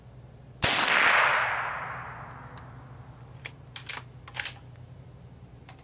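A single shot from a Henry lever-action .22LR rifle, one sharp report about half a second in that dies away over about two seconds. Near the end comes a quick run of short metallic clicks as the lever is worked to eject the case and chamber the next round.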